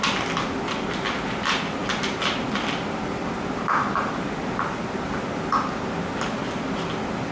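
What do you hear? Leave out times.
Bedlington Terrier puppy eating dry puppy kibble from a bowl: irregular crunches and sharp clicks of kibble and teeth against the dish.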